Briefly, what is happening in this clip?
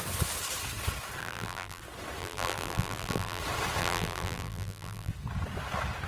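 Wind buffeting the microphone during a downhill ski run, with the hiss and scrape of skis sliding over snow swelling and fading as turns are made.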